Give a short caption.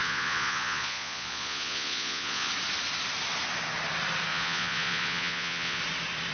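Cars passing on a wet road, their tyres hissing on the wet asphalt.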